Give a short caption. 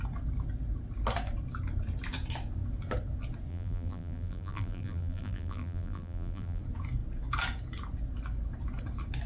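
Jindo dog chewing dry chicken breast jerky: irregular small crunching clicks.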